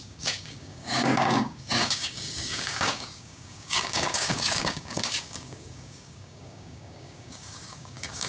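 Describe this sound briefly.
Crinkling and rustling of a plastic fly-tying materials packet being handled, in several irregular bursts.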